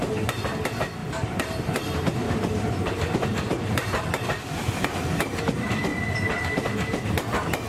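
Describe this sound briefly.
Electric commuter train passing close by, its wheels clattering over the rail joints in a continuous run of clicks.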